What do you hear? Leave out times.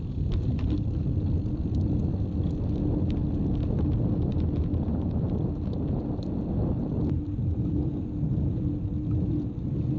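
Riding noise from a Brompton folding bicycle: tyres running on a paved path with wind buffeting the mounted camera's microphone, and a few light clicks and rattles from the bike.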